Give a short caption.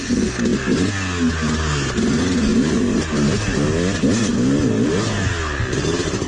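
Yamaha YZ250 two-stroke dirt bike engine revved up and down over and over, in short rising and falling blips of the throttle, as the bike is worked through a deep sand rut.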